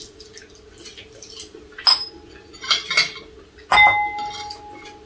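Ceramic dishes clinking as food is handled: a light clink about one and a half seconds in, then a louder knock about three and a half seconds in that rings on with a clear tone for over a second. Soft handling noises fall between them.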